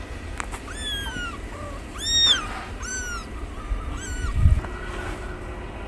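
Kitten mewing: a series of about eight short, high-pitched mews, the loudest about two and a half seconds in. A low thump about four and a half seconds in.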